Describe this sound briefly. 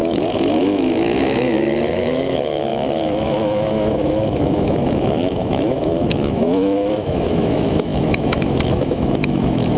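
Honda CR500AF's two-stroke single-cylinder engine ridden hard on a motocross track, its pitch climbing and dropping over and over as the rider accelerates, shifts and rolls off the throttle.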